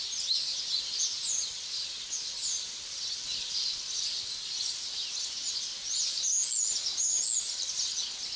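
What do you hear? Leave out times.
Fairly faint chorus of many small birds chirping high-pitched calls throughout.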